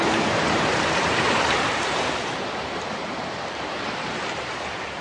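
Steady rushing sea ambience, like waves or surf, slowly fading away.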